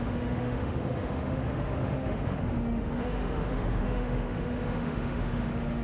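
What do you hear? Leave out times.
Dirt late model race car's V8 engine running hard at a near-steady pitch, heard from inside the cockpit with heavy wind and road noise.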